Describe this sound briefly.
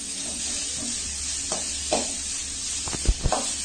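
Chopped onion, capsicum, carrot and cabbage sizzling in hot oil in a metal kadai, stirred with a slotted spoon that scrapes and clicks against the pan at irregular intervals.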